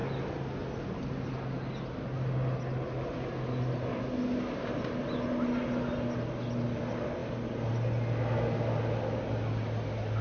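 ATR 72-500 turboprop climbing out after takeoff: the propellers of its two Pratt & Whitney PW127 engines give a steady low droning hum that swells and fades slightly, over a constant rush of background noise.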